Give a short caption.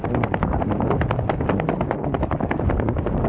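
Airflow under an open parachute canopy: wind rushing over the microphone with a fast, steady rattling flutter of fabric flapping in the wind.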